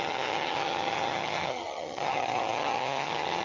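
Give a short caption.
Stihl chainsaw with a long bar running at high revs while cutting through a waru log.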